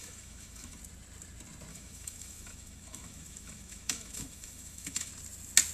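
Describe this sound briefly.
Off-road SUV's engine idling faintly under a light, steady hiss of running stream water.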